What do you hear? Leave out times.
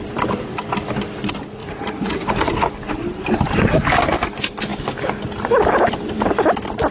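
Rustling, scratching and small plastic clicks as gloved hands work a car's wiring harness and electrical connector.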